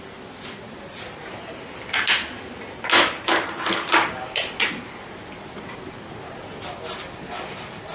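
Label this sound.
felt-tip pen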